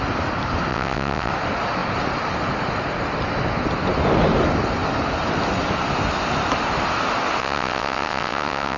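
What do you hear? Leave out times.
Waves washing in over slushy shore ice on a lake, with wind buffeting the microphone: a steady, loud rushing noise.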